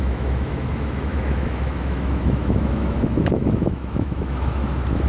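Wind buffeting the microphone over a steady low hum: the engine drone of a small high-speed boat crossing open water.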